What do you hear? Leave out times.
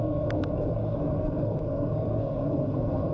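Steady wind rumble and tyre noise from a moving bicycle, loud throughout, with a few faint clicks.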